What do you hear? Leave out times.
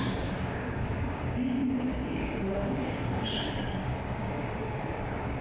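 Steady low rumble of an underground Métro station.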